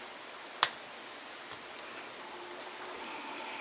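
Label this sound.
stamp block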